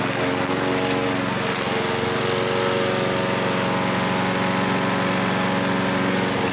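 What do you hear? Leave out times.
Small petrol push lawn mower engine running steadily while it cuts grass.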